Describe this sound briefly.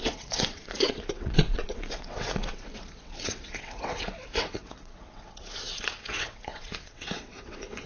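Mukbang eating sounds: a man biting into and chewing slices of loaded Domino's pizza, the crust crunching with many small crackles.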